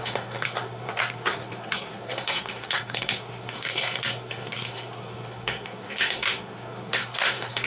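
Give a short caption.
Wrapper of a 2018 Bowman baseball card pack being torn open and handled.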